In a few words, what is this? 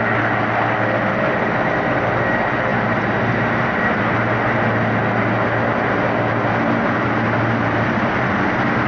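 helicopter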